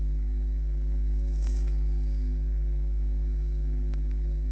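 Steady electrical mains hum, a low buzz with a stack of overtones, with a faint click about four seconds in.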